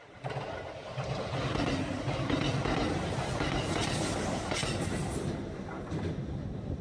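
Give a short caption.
Kintetsu electric trains passing close by, the wheels clacking over the rail joints.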